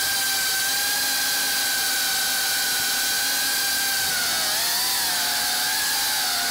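FPV quadcopter's brushless motors and propellers whining steadily over heavy rushing noise, picked up by the onboard camera. The pitch wavers down and up about four and a half seconds in as the throttle changes in a turn.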